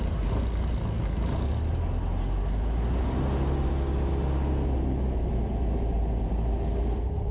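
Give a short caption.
Waiex light airplane's engine idling with the propeller turning, heard inside the closed cockpit while taxiing on the ground.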